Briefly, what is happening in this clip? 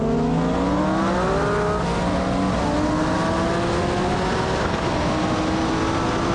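Tuned car engine at full throttle over heavy wind noise.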